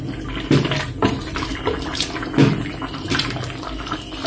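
Wooden spoon stirring a thick, oily red pepper paste (ajvar) in a large pot as it cooks down: wet squelching and sloshing, broken by several sharp knocks of the spoon against the pot, the loudest about two and a half seconds in.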